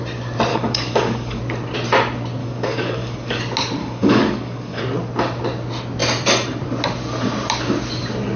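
Metal spoon clinking and scraping against a heavy earthenware soup bowl, a dozen or so sharp, irregular clicks as soup is scooped, over a steady low hum.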